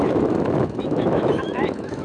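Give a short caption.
Crowd of many people talking over one another, the voices blurred into a hubbub with no clear words, over a steady dense rumbling noise.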